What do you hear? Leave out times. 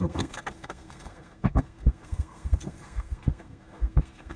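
Fine P3000 sandpaper on a sanding block rubbed in short quick strokes over a steel axe head.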